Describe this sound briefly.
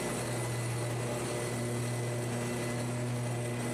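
Grasshopper riding lawn mower's engine running steadily under way with a strong low hum.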